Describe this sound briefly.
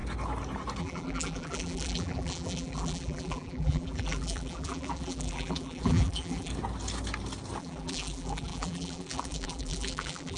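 A dog panting, broken by a few loud thumps and knocks.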